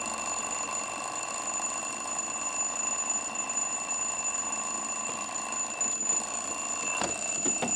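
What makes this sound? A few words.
alarm clock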